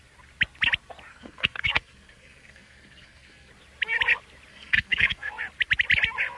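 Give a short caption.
Rain quail calling, a recorded quail call of the kind hunters play as a lure.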